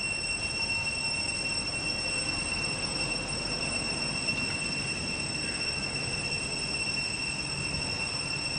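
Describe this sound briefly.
A steady, shrill high-pitched whine with even overtones.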